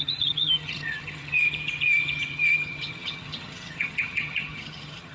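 Songbirds calling: a quick warbling phrase at the start, then three clear whistled notes about half a second apart, then three short sharp chirps in quick succession near the end.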